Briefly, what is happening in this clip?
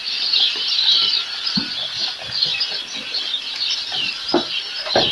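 Small birds chirping continuously, with a few short knocks and rustles from goats moving in the straw and at the hay rack.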